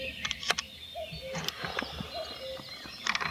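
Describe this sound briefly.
Many birds singing.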